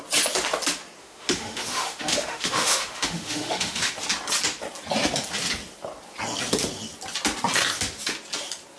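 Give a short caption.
A Boxer and a Morkie play-fighting: irregular growls, whines and short yips, mixed with rapid clicks and scuffles of nails and paws on a tile floor.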